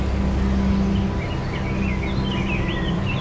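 Small birds chirping, a run of short quick up-and-down notes starting about a second in, over a steady low hum.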